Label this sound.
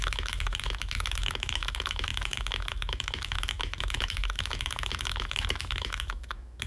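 mechanical keyboard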